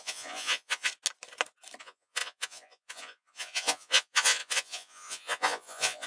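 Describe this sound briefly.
Close-up clicks and scraping of metal tweezers and a soldering iron tip against small circuit boards, with boards and parts shifting on a wooden tabletop, in short busy bursts broken by brief silent gaps.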